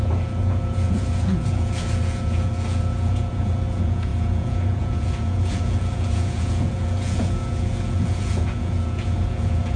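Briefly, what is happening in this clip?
Steady electrical hum with a few constant tones from a standing Mizuma Railway electric train's onboard equipment, the train idling before it pulls out.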